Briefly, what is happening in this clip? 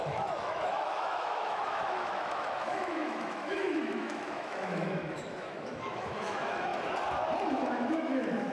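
Live game sound in a packed gym: crowd chatter and shouts over a basketball bouncing on the hardwood court.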